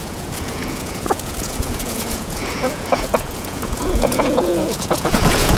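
Domestic hens clucking in short calls that come more and more often in the second half, with a burst of wing flapping about five seconds in.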